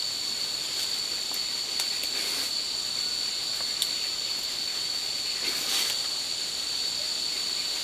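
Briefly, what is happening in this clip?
Steady, high-pitched drone of insects, with a few light clicks and soft rustles over it.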